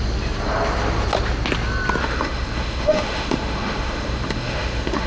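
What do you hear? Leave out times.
Tennis ball knocks between points.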